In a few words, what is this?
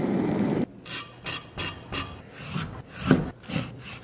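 blowtorch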